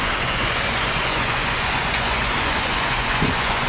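Steady, even rush of flowing water with no distinct events.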